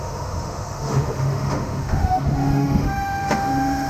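Wrecker's hydraulic winch pulling its wire cables under load over the truck's running engine. About two seconds in, a steady high whine sets in and holds, with a few sharp clicks, the loudest about three and a half seconds in.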